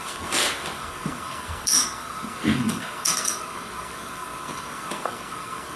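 Playing cards and small game pieces handled on a tabletop during a card game: a handful of short sharp clicks and taps, scattered irregularly, over a steady hum.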